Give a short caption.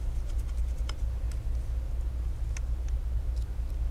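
Scattered small, sharp clicks and ticks of a precision screwdriver driving the tiny screws of the display-connector bracket inside an iPhone 11, over a steady low hum.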